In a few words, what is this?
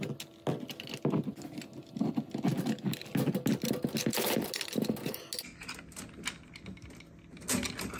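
wrench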